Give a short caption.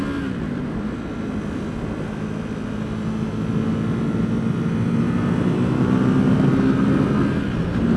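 2017 Ducati SuperSport's 937 cc L-twin engine pulling hard under acceleration.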